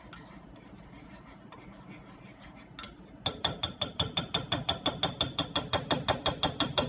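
A metal spoon stirring fast in a ceramic cup, clinking against its side about eight times a second for nearly four seconds, starting about three seconds in; the cup rings with each stroke. The spoon is working through a partly melted, creamy mixture.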